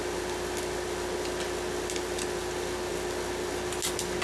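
A few light clicks and taps from hands handling the aluminium underside of a Dell XPS 13 laptop, with a couple of sharper clicks about four seconds in, over a steady background hiss and faint hum.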